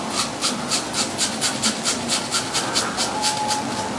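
Merkur 34C double-edge safety razor scraping through lathered stubble on the upper lip in short, rapid strokes, about five a second, faint and scratchy.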